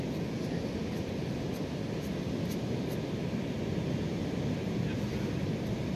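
Steady rushing beach ambience of wind and surf, with a few faint ticks scattered through it.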